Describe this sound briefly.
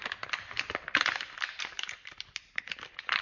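Rapid, irregular crinkling and crackling clicks, like paper or plastic being crumpled.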